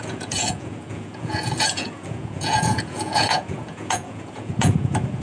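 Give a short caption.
Steel wire clicking and clinking against a steel rod clamped in a vise as a torsion spring is wound by hand, in light, irregular metallic ticks.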